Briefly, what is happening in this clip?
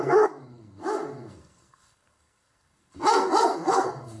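Puppy barking in three runs of four or five sharp barks each, with short pauses between the runs.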